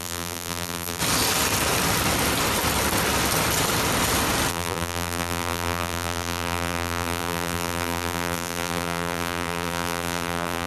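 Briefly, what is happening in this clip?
Oil sizzling steadily in a hot frying pan as the fried chicken breast is taken out.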